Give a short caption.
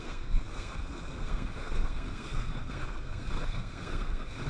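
Wind buffeting the microphone and water rushing beneath a kneeboard towed across a boat's wake, with a few sharp knocks as the board hits the chop.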